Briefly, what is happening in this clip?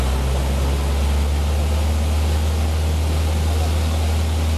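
Cessna light aircraft's piston engine and propeller droning steadily, heard inside the cabin during a touch-and-go on the runway and the climb-out.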